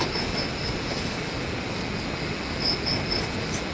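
Steady background hiss, with faint high-pitched chirping that comes in short runs, once near the start and again about three seconds in.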